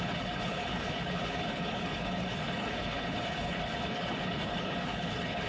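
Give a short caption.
Monarch 10EE lathe running steadily with its chuck spinning, a constant machine hum and whine with several steady tones. It is a noisy machine, which the owner puts down to a bad bearing somewhere in it.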